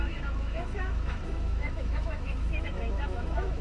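Car engine idling, a steady low rumble, under voices talking.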